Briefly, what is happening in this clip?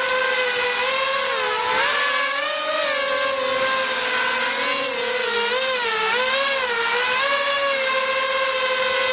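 FPV racing quadcopter's brushless motors and propellers whining, heard close up from on board.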